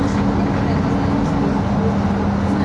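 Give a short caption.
City bus driving along, heard from inside the passenger cabin.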